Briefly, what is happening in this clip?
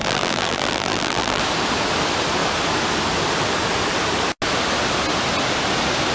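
Steady rush of falling water from Waimoku Falls, a 400-foot waterfall.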